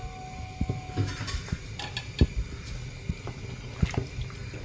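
Spoon knocking and scraping against an earthenware cooking pot as raw squid pieces are stirred into thick masala: a few scattered light knocks.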